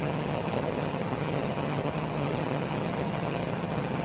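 Steady rumble and rush of a Tokaido Shinkansen train running at speed, heard from inside the passenger cabin.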